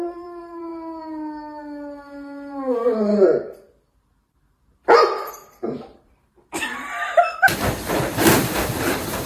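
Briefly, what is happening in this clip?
A dog howling: two long, steady howls.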